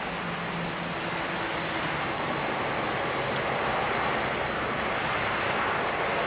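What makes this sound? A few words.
jet airliner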